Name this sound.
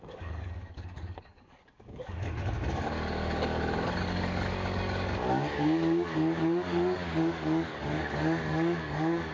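snowmobile engine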